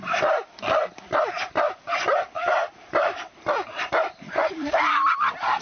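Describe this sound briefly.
A group of gorillas squabbling.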